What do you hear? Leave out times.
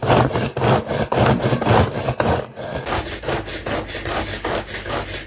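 Manual food chopper worked in repeated strokes.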